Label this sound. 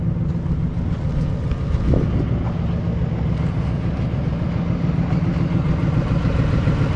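truck engine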